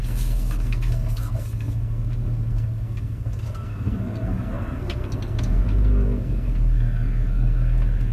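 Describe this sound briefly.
Chevy Tahoe's V8 engine running low and steady, heard from inside the cabin as the SUV rolls slowly forward.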